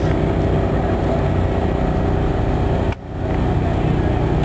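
A fire engine's motor running steadily, with a brief dip in level a little after three seconds in.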